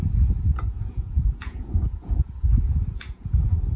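Close-miked chewing of noodles, with uneven soft wet mouth sounds and four sharp clicks spread through it.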